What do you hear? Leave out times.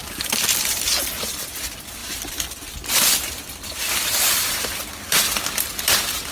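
Sugarcane stalks being cut with a knife: about seven sharp, irregularly spaced cracks amid the rustling and crunching of dry cane leaves.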